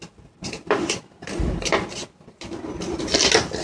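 An index card being folded in half and creased by hand: a few faint, short paper crinkles and taps, with a small cluster of them near the end.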